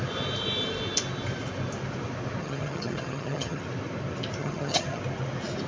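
Raw apple being chewed and bitten: scattered short crisp crunches and mouth clicks, the sharpest about four and a half seconds in, over a steady low hum.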